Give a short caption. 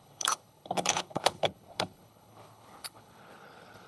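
Irregular sharp metallic clicks and light knocks from a bolt-action rifle being handled on its rest, coming singly and in small groups.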